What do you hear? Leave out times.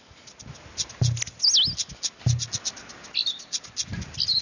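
Birds chirping in quick high bursts.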